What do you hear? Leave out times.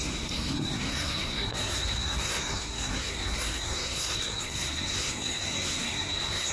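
An insect trilling.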